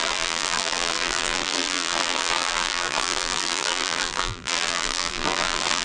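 Parchment paper crinkling and rustling as it is pressed down by hand and peeled back off a sticky chocolate dough layer, in uneven bursts, cutting out for an instant a little past halfway.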